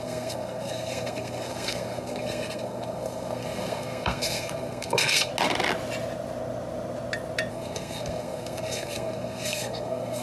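Metal offset spatula scraping and spreading buttercream over a cake, in soft repeated strokes over a steady hum. About four to five and a half seconds in come a few sharp, louder metal clinks and scrapes, as the spatula is scraped clean against a bowl.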